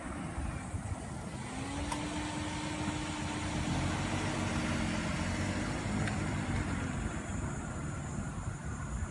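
A motor vehicle's engine hum comes in, holds steady for a few seconds, then drops in pitch and fades away, over steady wind rumble on the microphone.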